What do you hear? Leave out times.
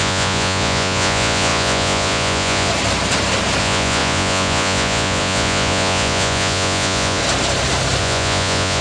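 Tractor-driven multicrop thresher of the tokri (basket) type running steadily under load as crop is fed in by hand: a dense, even noise from the threshing drum and blower over the tractor engine's steady drone.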